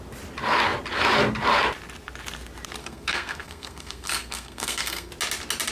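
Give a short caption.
Plastic and metal parts of an HO scale model steam locomotive being handled and fitted by hand.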